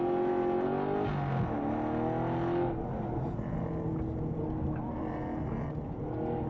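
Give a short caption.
2020 Chevrolet Camaro 2SS 1LE's 6.2-litre V8 running hard on an autocross run.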